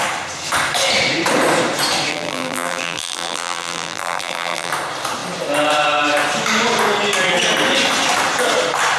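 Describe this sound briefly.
Table tennis balls clicking off tables, paddles and the floor, from more than one table in the hall, with people talking in the background.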